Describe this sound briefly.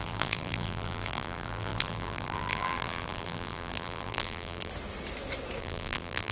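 Outdoor bird calls: assorted small birds chirping.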